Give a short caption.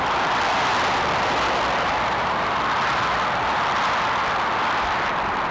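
Heavy motorway traffic of cars, vans and lorries passing below on a multi-lane motorway.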